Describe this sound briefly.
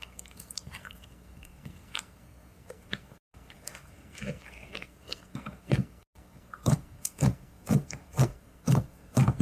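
Slime being squeezed, folded and stretched by hand, giving a rapid, irregular run of sticky clicks and pops.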